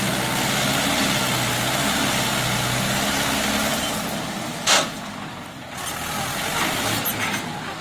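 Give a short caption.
Mahindra 585 tractor's four-cylinder diesel engine working under load as it pushes dirt with a front dozer blade, its pitch rising and falling several times, under a strong steady hiss.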